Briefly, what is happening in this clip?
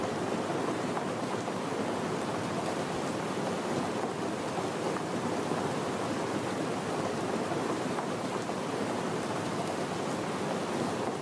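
Heavy rain pouring in a steady, dense hiss, with floodwater rushing down a street.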